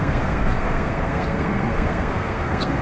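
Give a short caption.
Rolls-Royce Trent 1000 turbofans of a Boeing 787-8 climbing away after takeoff: a steady jet rumble that slowly fades.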